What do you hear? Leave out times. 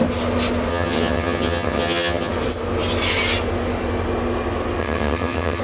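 Siemens ER20 Hercules diesel-electric locomotive running light at low speed, its diesel engine running steadily as it passes and moves away, slowly fading.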